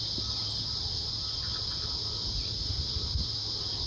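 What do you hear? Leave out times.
Outdoor rural ambience: a steady, high insect chorus throughout.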